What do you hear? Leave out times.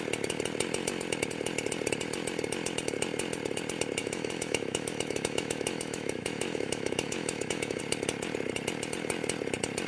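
Ported two-stroke chainsaw idling with its low-speed carburetor jet set too rich, so it is loading up with fuel.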